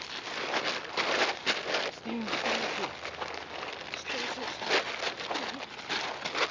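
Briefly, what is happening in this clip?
A plastic tarp crinkling and rustling under scuffling bodies, with many short crackles throughout and shouting voices now and then.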